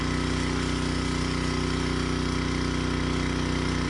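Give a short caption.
Gas-engine pressure washer running at a steady speed.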